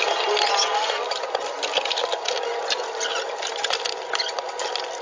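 A small knife whittling a piece of wood by hand: a run of short, dry scraping cuts and little clicks as shavings come off.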